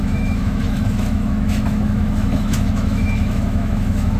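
Diesel engine of an ADL Enviro 400 double-decker bus idling steadily, heard from inside the bus. Two short high beeps about three seconds apart and a few light clicks sit over the engine.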